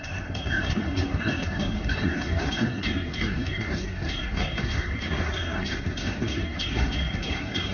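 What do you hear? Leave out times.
A locomotive horn sounds the grade-crossing signal: two long blasts, a short one and a long one, over the steady ringing of the crossing bell.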